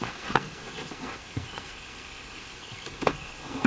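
Scattered knocks and clunks of tools being handled and set down on wooden deck boards, the loudest two near the end.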